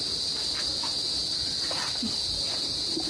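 Steady high-pitched insect chorus, with a few faint voices now and then.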